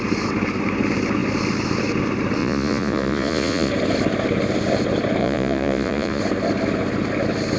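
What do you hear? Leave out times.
Water-well drilling rig running steadily, its drive motor and pump machinery making a constant mechanical drone with splashing and rattle from the drilling.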